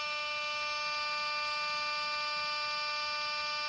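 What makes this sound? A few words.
warning siren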